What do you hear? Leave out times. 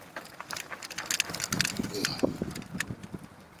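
Bicycle rattling and knocking as it rolls over rough, broken street pavement, with many scattered sharp clicks over a steady rush of wind on the microphone.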